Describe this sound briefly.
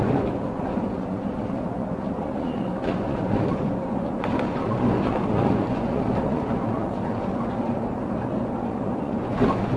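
Steady driving noise of a road vehicle on the move: engine hum with tyre and road rumble, and a few brief bumps.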